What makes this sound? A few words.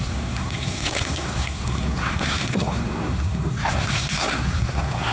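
footsteps in grass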